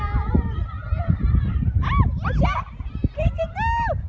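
Wind rumbling on the phone's microphone, with three short high-pitched calls that rise and fall in pitch. The last and longest call comes near the end.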